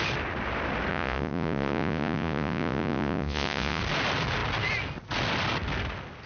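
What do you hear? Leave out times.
Battle sound of artillery and tank-gun fire with shell explosions: a string of sudden blasts, each trailing off in a deep rumble.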